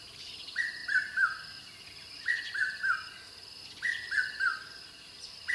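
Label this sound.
bird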